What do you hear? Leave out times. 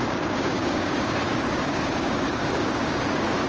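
Steady rushing of river water pouring over an inflatable rubber weir into white water below.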